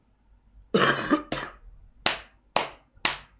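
A short throaty vocal burst, like a cough or laugh, then four sharp hand claps about half a second apart.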